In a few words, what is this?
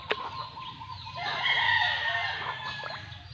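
rooster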